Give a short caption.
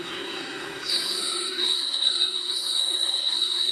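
Milling machine running with an end mill cutting a metal block: a steady machine hum with a high-pitched cutter squeal.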